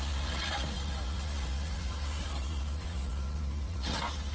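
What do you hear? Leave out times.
A heavy vehicle's reversing alarm beeps in a regular series. It stops and starts in stretches over the low, steady running of a heavy engine.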